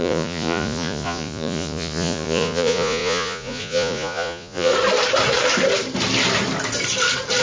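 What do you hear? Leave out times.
Kitchen tap running while aluminium pots are rinsed under it in the sink, water splashing into and off the metal.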